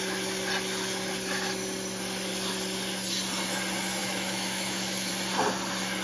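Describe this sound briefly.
Pressure washer running with a steady motor hum, its water jet hissing against a lawn mower deck; the spray noise swells and fades as the wand moves over the deck.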